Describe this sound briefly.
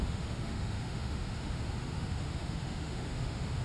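Steady rushing of an artificial waterfall pouring over a rock wall into a pool, mixed with a low rumble of wind on the microphone.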